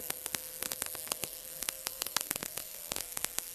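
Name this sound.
electrical hum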